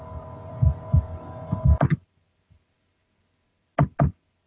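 A faint steady electrical hum with a few low knocks on the desk, cut off about one and a half seconds in; then, about three and a half seconds in, two sharp clicks a fraction of a second apart, a computer mouse double-click.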